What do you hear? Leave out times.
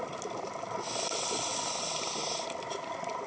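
Scuba breathing through a regulator underwater: a hiss on each inhale.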